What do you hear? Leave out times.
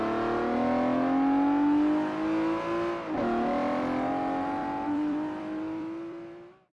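Race car bed's "speed sound" effect: a recorded sports-car engine accelerating.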